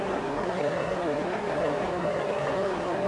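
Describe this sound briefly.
Wood chipper running at a steady speed, a loud, even machine hum that does not change pitch.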